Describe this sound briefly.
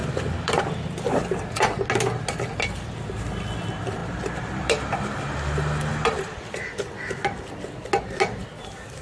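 Wooden spatula stirring stir-fried water spinach in an enamel pot, with irregular knocks and scrapes against the pot's side.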